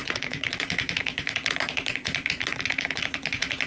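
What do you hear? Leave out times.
Continuous typing on a QSENN DT35 87 mechanical keyboard with factory-lubed HMX Violet linear switches, a PC plate, full foam and PBT keycaps: a rapid stream of key clicks and bottom-outs.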